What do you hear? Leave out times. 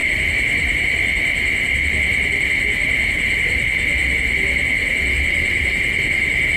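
Night insects, crickets among them, calling in a steady, unbroken chorus of high trilling.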